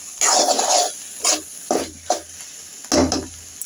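Metal spoon scraping and stirring shredded cabbage and potatoes around a metal kadai as they fry. First a long scrape about half a second in, then three short ones and another strong scrape about three seconds in.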